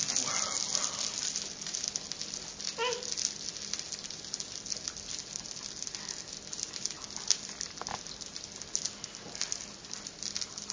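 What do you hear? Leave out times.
A faint, steady crackling hiss, like sizzling, with scattered tiny clicks.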